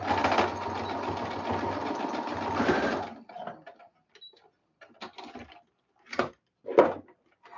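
Brother electric sewing machine stitching steadily for about three seconds, then stopping. It is followed by scattered clicks and knocks, two of them louder, as the machine is handled and moved aside.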